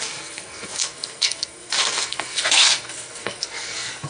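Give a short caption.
Irregular rustling, scuffing and clicking from someone stepping about on concrete and handling a power tool and its cord.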